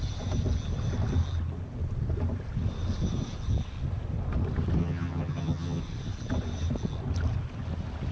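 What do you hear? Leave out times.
Strong wind buffeting the microphone over a choppy sea, a heavy steady rumble.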